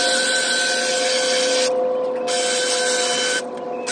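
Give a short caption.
Electric hedge trimmer running in spurts as it cuts an ivy hedge, its motor buzz switching off and on again several times with short pauses between runs.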